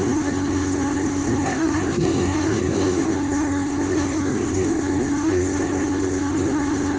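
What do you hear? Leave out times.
Steady mechanical hum made of several even tones, from a running kitchen appliance.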